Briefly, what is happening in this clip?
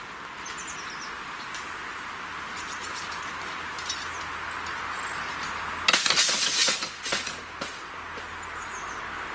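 Mechanical cable-pulled railway crossing barrier lowering.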